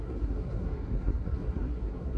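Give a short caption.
Steady low rumble of a car driving at speed on an open road, heard from inside the cabin: engine and tyre noise.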